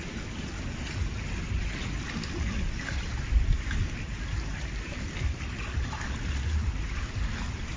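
Outdoor swimming pool ambience: an uneven low rumble of wind on the microphone over light lapping and splashing of pool water.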